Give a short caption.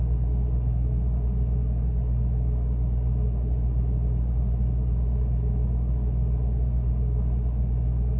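Refrigerator running, heard from inside the closed fridge: a steady low hum that does not change.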